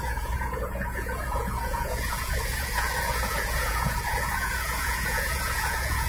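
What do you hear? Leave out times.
Car driving at speed, heard from inside the cabin: steady tyre and engine noise.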